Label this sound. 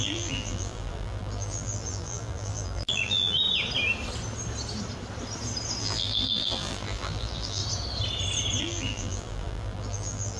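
bird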